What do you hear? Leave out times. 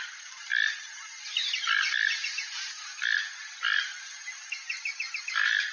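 Toco toucan calling.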